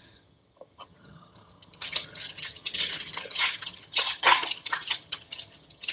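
Foil wrapper of a Bowman baseball card pack being torn open and crinkled by hand. There are a few faint ticks at first, then a run of crackly rustles from about one and a half seconds in until near the end.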